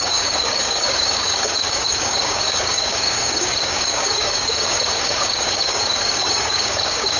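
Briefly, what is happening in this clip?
Steady, high-pitched chorus of crickets trilling over the even rush of flowing river water.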